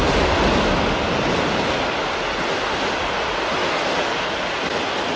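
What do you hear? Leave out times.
A loud rushing roar of noise from a meteor explosion slowly dies away, with no pitch to it, like wind or surf.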